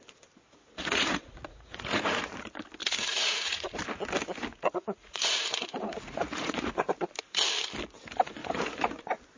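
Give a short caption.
Rustling and crunching from a bag of chicken feed and its pellets being handled, in about half a dozen short bursts with quieter gaps between.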